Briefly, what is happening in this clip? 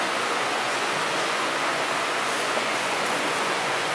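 Steady, even hiss of church room noise.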